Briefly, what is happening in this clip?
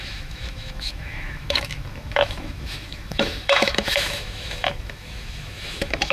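Empty plastic water bottle being knocked about on plastic seats and a tiled floor: scattered sharp, hollow knocks and clatters.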